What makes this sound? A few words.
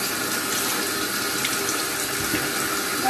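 water tap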